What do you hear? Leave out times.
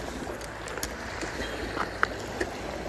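Small waves washing against the rocks and wind on the microphone, with a few sharp, irregular clicks and knocks from the fishing rod and spinning reel being handled.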